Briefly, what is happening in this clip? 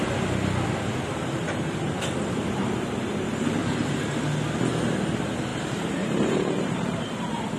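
Steady road traffic noise, engines running without a break.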